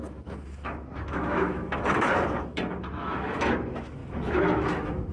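Irregular knocks and rattles from a metal stock trailer as horses shift about inside it, the loudest about two seconds in.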